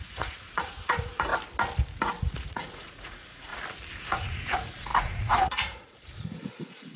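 Wooden spatula scraping and tapping against a wide black griddle pan as rice is stir-fried, with a light sizzle. About a dozen short strokes, then it goes quieter near the end.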